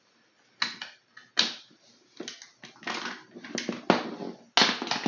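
Airsoft rifle being taken apart by hand: irregular clicks, knocks and rattles of its plastic and metal parts as the receivers are separated, loudest about four and a half seconds in.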